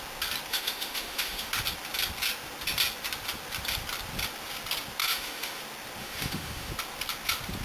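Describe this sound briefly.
Metal hard-drive cage being handled and fitted into an open desktop PC case: a scatter of irregular metal clicks and clanks over a steady hiss.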